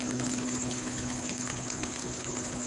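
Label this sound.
engine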